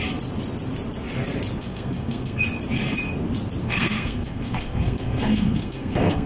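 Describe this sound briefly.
Grooming scissors snipping quickly through a cat's long fur, in runs of rapid cuts with short pauses between them.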